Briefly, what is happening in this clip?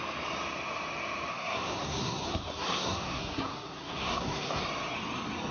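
Car wash vacuum running: a steady rushing noise.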